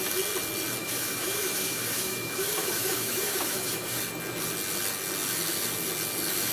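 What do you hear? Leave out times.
OpenBuilds C-beam CNC router engraving. The spindle runs with a steady high whine over a hiss of cutting, while the motors driving the axes hum in pitches that rise and fall again and again as the gantry speeds up and slows down between moves.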